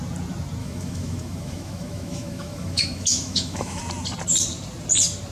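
Baby macaque giving short, high-pitched squeaks: a quick cluster a little past the middle, the loudest among them, then two more a second or two later. A steady low hum runs underneath.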